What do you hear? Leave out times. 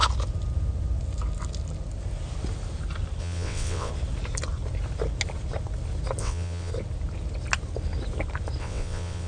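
Close-miked chewing of soft egg-and-cheddar pancakes, with scattered light clicks and scrapes of a fork against the plate, over a steady low rumble.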